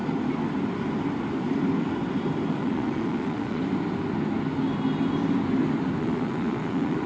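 Steady low rumble of background noise at an even level, with no distinct events standing out.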